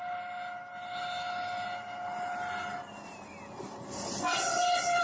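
Diesel multiple-unit passenger train sounding its horn as it approaches: a long steady blast that stops about three seconds in, then a second blast over a second later whose pitch drops as the train draws level. The rumble of wheels on rail grows loud near the end.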